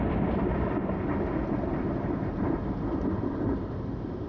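Thunder rumbling after a sudden crack, slowly dying away.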